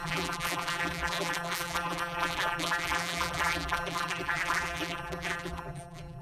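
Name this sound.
applause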